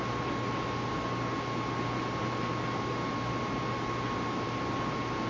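Steady hiss with a constant thin whine near 1 kHz and a low hum underneath: the recording's electrical background noise, unchanging, with no other sound.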